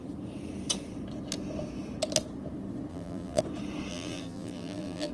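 Lego plastic pieces clicking as they are handled and pressed onto a plate: a handful of scattered sharp clicks.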